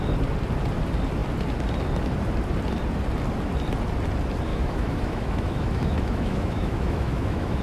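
Steady rain ambience, an even rushing with a low rumble underneath and no change in level.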